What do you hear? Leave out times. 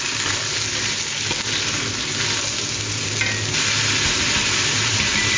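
Vegetables frying in curry paste in a cast-iron pot, a steady sizzle, stirred with a wooden spoon.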